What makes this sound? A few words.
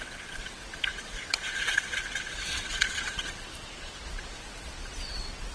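fish splashing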